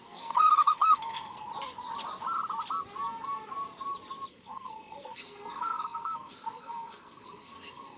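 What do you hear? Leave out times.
Female zebra dove (perkutut) calling: rapid strings of short trilled coos at one pitch.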